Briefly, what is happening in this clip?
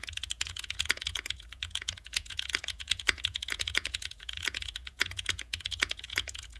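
Continuous fast typing on a Keycult No.1/60 custom 60% mechanical keyboard with an aluminium plate, Krytox-lubed NovelKeys Cream linear switches and GMK Striker keycaps. A dense run of key strokes.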